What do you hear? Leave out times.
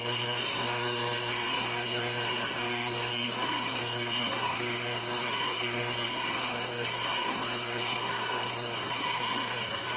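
Electric motor and hydraulic pump of a shop press running steadily with a hum.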